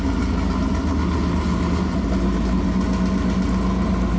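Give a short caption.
GM 604 crate small-block V8 in a Dirt Late Model race car idling steadily, freshly started after sitting unused for a couple of weeks.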